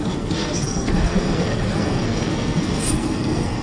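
Rail vehicle rumbling along its track, with a short high squeal just under a second in.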